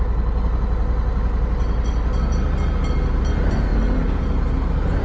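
Honda Africa Twin's 1084 cc parallel-twin engine idling steadily with a low, fast-pulsing rumble. A run of light ticks comes about one and a half seconds in.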